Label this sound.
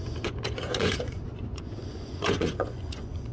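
smashing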